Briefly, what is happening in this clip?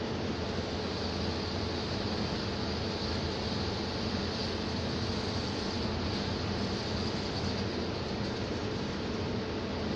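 A vehicle driving steadily along a highway: a continuous engine drone with road and tyre noise, even and unbroken.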